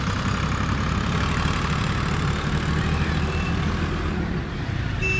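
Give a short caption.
Steady low diesel engine rumble and road noise in traffic, passing close to a Ford tractor hauling a loaded sugarcane trolley.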